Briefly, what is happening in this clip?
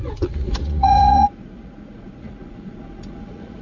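Keys jangling and knocks as someone settles into a Toyota car.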